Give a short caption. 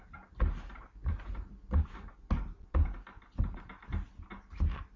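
A ball of soft cookie dough being kneaded and shaped by hand on a tabletop: irregular dull thumps and knocks as it is pressed, folded and turned.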